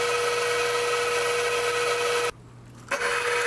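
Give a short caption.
Small metal lathe running at a steady speed with a constant high whine, while a twist drill fed from the tailstock bores out a hole in a spinning steel coupler.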